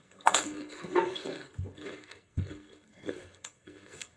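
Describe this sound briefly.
Crisp fried fuchka (pani puri) shells being bitten and chewed.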